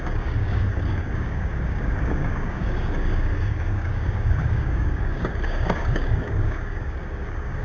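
Cabo 40 sportfishing boat running at sea: a steady low engine drone with water rushing past the hull and wind on the microphone.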